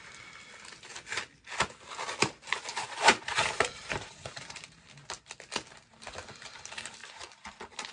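Crinkly plastic packaging of a trading-card three-pack being torn open and handled: irregular sharp crackles and rustles, loudest about halfway through and thinning out near the end.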